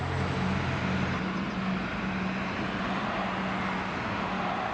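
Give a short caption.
Road traffic: a heavy truck's engine running with a steady low hum while other vehicles pass.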